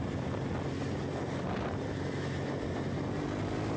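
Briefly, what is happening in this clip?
Motorbike engine running steadily at cruising speed, with heavy wind rushing over the microphone.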